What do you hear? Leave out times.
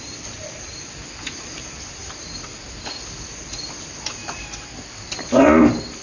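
Crickets chirring steadily, with a few faint scattered clicks.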